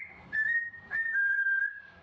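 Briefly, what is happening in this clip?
Timneh African grey parrot whistling several short phrases with brief pauses between them. Each phrase opens with a quick falling swoop and settles into held notes that step up and down in pitch.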